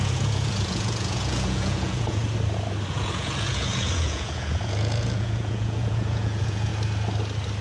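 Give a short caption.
Car being driven: steady engine and road noise, a continuous low hum.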